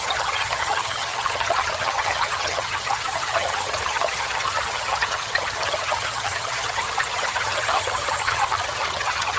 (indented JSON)
{
  "title": "種瓜坑溪, 埔里鎮成功里, Taiwan - Small streams",
  "date": "2016-07-14 10:01:00",
  "description": "Small streams\nZoom H2n Saprial audio",
  "latitude": "23.96",
  "longitude": "120.89",
  "altitude": "454",
  "timezone": "Asia/Taipei"
}